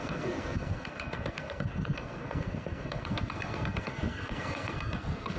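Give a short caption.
Wooden mallet knocking on a chisel, chopping slots into a wooden board: many irregular sharp knocks.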